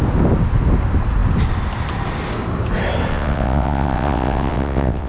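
Steady low motor-vehicle rumble, with a few light knocks as hand tools and a plastic trim piece are set down in a car boot.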